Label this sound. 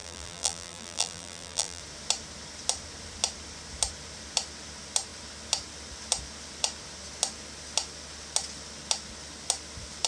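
metronome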